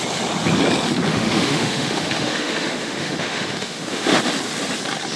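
Wind rushing over the microphone, with skis scraping over packed snow, while skiing downhill at speed. The rushing swells louder about four seconds in.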